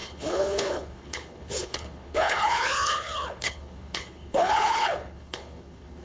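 Homemade craft-stick and rubber-band kazoo hummed in four buzzy notes that swoop up and down in pitch, the longest rising then falling near the middle. Short sharp plucks of a rubber-band guitar fall between the notes.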